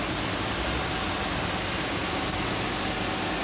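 Steady background noise with a low rumble and hiss, broken by two faint high clicks, one just after the start and one about two and a half seconds in.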